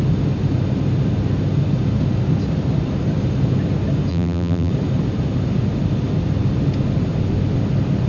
AMBIENTE INTERIOR AVION ATR 42 RECORRIDO PISTA Y DESPEGUE, GRABACIÓN STEREO X/Y TASCAM DR-40. GRABADO POR JOSE LUIS MANTILLA GOMEZ.